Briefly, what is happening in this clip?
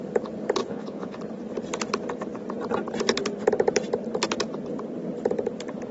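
Stylus tapping and sliding on a tablet's glass screen: many faint quick clicks over a low steady hum.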